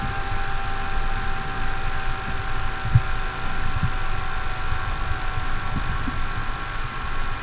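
Panasonic NV-HD635 VHS video recorder's tape transport and head drum running, a steady mechanical whir with a high whine and a few faint low taps.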